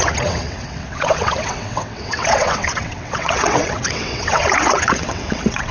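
Lake water splashing and lapping in short, irregular bursts about once a second as a miniature poodle swims toward the shallows.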